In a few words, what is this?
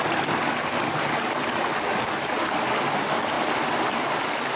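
stream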